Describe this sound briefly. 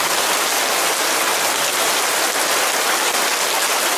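Recorded rain ambience: steady rain falling, a dense even hiss scattered with fine drop patter.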